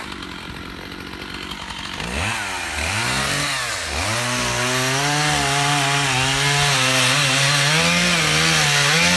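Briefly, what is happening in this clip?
Two-stroke chainsaw cutting into the base of a tree trunk, its engine speed repeatedly dipping and rising as the chain bites into the wood under load.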